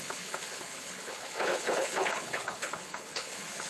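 Cabbage being lightly fried in a pan: a steady sizzle with scattered clicks of the utensil, and a louder stretch of stirring and clatter around the middle.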